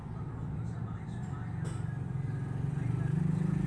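Low, steady engine drone that grows louder toward the end, with a single sharp click about two seconds in.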